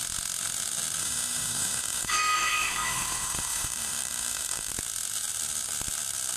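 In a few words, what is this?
welding arc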